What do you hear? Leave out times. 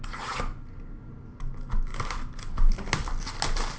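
Hockey card pack wrappers being torn open and crinkled, with cards being slid and shuffled in hand, in irregular bursts of rustling with short pauses.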